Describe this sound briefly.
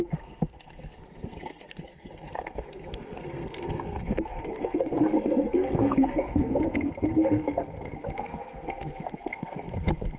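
Water gurgling and sloshing around an underwater camera.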